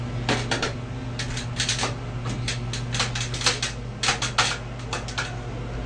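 Irregular sharp clicks and light metallic clinks, single and in quick clusters, as small metal parts are handled, over a steady low hum.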